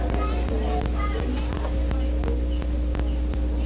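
A sound system's low steady hum with a faint, even ticking about three times a second. Faint voices can be heard under it.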